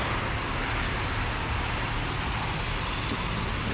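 Steady outdoor road traffic noise, an even hiss with a low rumble and no distinct events.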